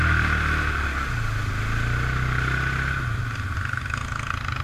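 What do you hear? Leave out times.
Suzuki ATV's single-cylinder four-stroke engine running under throttle while riding a flooded trail.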